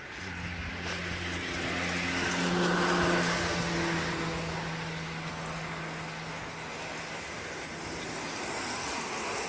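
A motor vehicle passing on the adjacent road: a steady engine hum and tyre noise build up from about half a second in, peak about two and a half to three and a half seconds in, then fade away.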